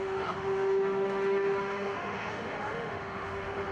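Voices of players and onlookers calling out, loudest about a second in, over a steady droning hum.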